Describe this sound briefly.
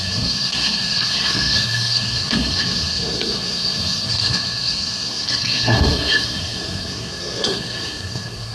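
Cauliflower kofte deep-frying in hot oil in a kadhai, sizzling steadily, while a metal wire skimmer scrapes and clinks against the pan as the fried balls are lifted out; a few sharp clinks.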